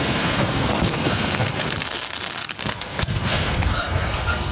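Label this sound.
fireworks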